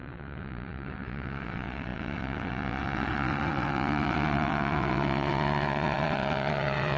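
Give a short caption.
Paramotor engine and propeller running steadily, growing louder as it flies in low toward the listener.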